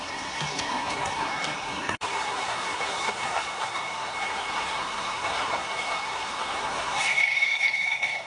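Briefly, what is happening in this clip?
Miniature railway train running, with a steady rumble of wheels on the track.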